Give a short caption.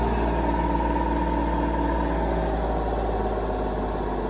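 AEG Lavamat 72850M front-loading washing machine winding down from its spin.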